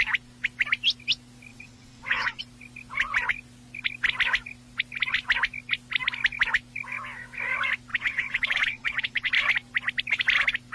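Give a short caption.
Quail calling: short bursts of rapid chattering notes, repeated again and again with brief pauses between them, over a faint steady hum.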